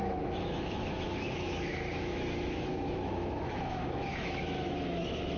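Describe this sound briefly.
Race kart engine running hard at racing pace, its pitch dropping and climbing again as it slows for corners and accelerates out. Short tyre squeals come through several of the corners.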